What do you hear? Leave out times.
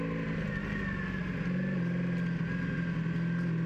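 1985 Honda Magna 700's V4 engine running through exhaust pipes with a few holes drilled in each, which the rider says sounds better.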